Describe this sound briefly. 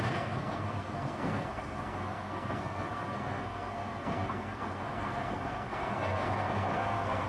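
Running noise of an E235-series electric train heard from inside the car at cruising speed: a steady rumble of wheels on the rails.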